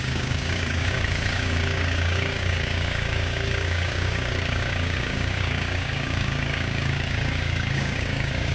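ATV engine running steadily under load while the quad pushes through fast, churning water inside a concrete culvert, with the constant splashing and rushing of the water over the engine hum.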